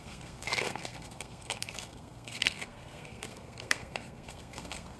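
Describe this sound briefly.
Plastic food pouch crinkling and crackling irregularly as a cat eats from it.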